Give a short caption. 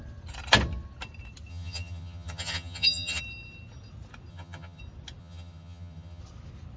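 Steel drum-brake hardware on a 1995 Ford F-150's rear brake clicking and clinking as the shoes, springs and adjuster parts are handled and fitted.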